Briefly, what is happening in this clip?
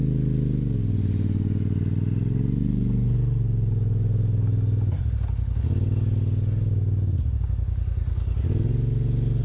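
Side-by-side UTV engine running steadily near idle, its pitch sagging and recovering several times during a winch pull up a steep, muddy climb.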